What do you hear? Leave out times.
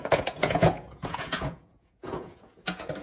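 Trading-card packaging and cards being handled close to the microphone.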